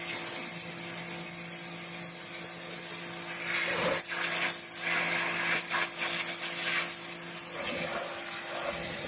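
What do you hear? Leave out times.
WAP Combate 2600 induction-motor pressure washer running: a steady motor-and-pump hum under the loud hiss of the high-pressure water jet striking the ground.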